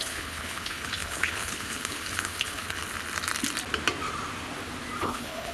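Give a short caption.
Banana bonda batter balls deep-frying in hot oil in a kadai, a steady sizzle.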